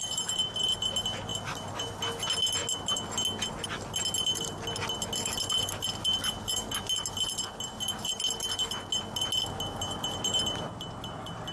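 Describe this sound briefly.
Repeated light metallic jingling and clinking of dog collar tags and harness hardware as harnessed dogs move about and shake, over a steady high tone.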